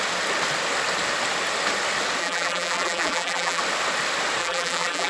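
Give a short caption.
Shallow stream water flowing and rippling over a low line of rocks: a steady, even wash of water noise.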